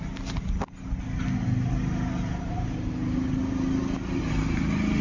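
A motor vehicle engine running close by, drifting slightly in pitch and louder after about a second, with a short knock just before.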